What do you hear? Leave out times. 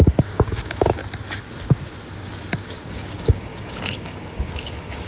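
Small dog gnawing on the sole of a sneaker: biting, scraping and chewing clicks.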